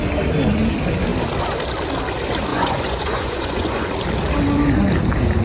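Water trickling steadily from a row of bronze dragon-head spouts into a stone basin lined with pebbles.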